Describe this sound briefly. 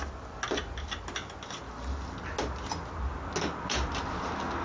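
Sharp clicks and clinks of screws, a screwdriver and pliers handled on the sheet-metal chassis of a copier control panel and a steel bench.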